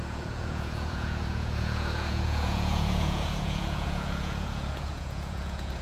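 A low, steady engine rumble that swells to its loudest about two and a half seconds in and then eases off.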